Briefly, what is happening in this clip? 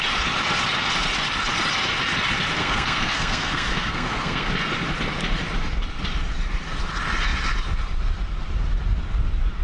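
A steam-hauled train of vintage coaches passing.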